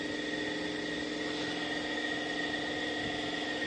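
A machine running steadily: an even hum with a constant high whine on top, unchanging in pitch and level.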